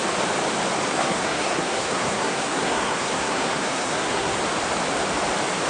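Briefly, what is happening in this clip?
Fast mountain river rushing in a steady, even roar of water.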